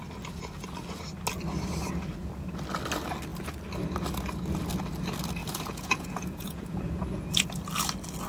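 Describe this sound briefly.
Close-up chewing and crunching of crispy fried chicken and fries, with scattered sharp crunches and wet mouth sounds, over a steady low hum.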